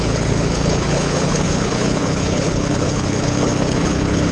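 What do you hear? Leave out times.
Briggs & Stratton LO206 single-cylinder four-stroke kart engine at racing speed, its pitch slowly climbing and falling away as the kart accelerates and backs off.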